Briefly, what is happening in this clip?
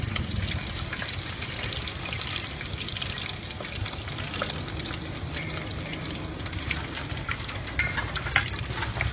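Food cooking in a little hot liquid in a steel bowl on a portable gas stove, with liquid dripping and pouring from a wire strainer of green beans and scattered light clinks of metal tongs and strainer against the bowl.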